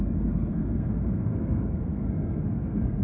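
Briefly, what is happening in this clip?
Cabin noise of a Ryanair Boeing 737 rolling down the runway after touchdown: a loud, steady, low rumble of engines and wheels on the runway heard inside the cabin.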